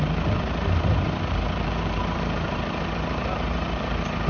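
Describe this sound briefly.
An off-road vehicle's engine idling steadily.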